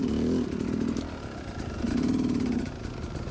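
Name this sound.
dirt bike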